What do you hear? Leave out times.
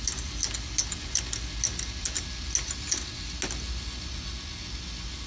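Balls rolling through a K'nex ball machine, making a quick irregular run of sharp plastic clicks and clacks on the tracks.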